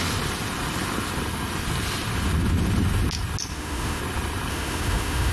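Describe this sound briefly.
Low rumbling movement and handling noise.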